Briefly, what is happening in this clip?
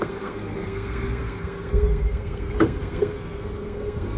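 Jeep Gladiator Rubicon engine running at a low crawl as the truck climbs slowly over rocks, a steady drone.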